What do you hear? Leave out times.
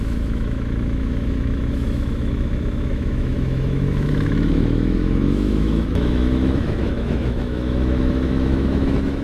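BMW R1250 GS boxer-twin engine running under way, with a heavy, steady low rumble.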